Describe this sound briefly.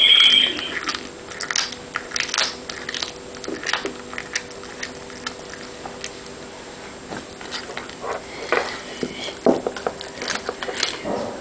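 Domestic cat gnawing and crunching raw meat on the bone, with sharp crunching clicks coming irregularly.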